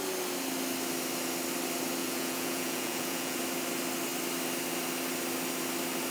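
Greenworks 2000 psi electric pressure washer starting up as the trigger is pulled and running steadily through a 25-degree nozzle: the electric motor and pump hum under the hiss of the water jet, settling within about a second. The pump is building just under 1900 PSI.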